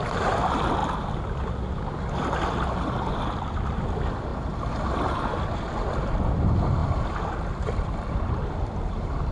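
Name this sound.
waves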